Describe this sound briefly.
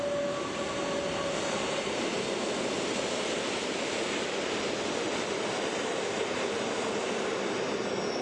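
Metre-gauge passenger train of Glacier Express panorama coaches rolling past on the rails.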